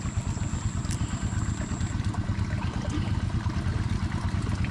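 Steady rushing of water running in a small stony ditch, under a choppy low rumble.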